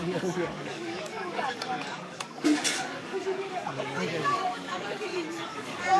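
Several people chattering at once, voices overlapping, with a short sharp noise about two and a half seconds in.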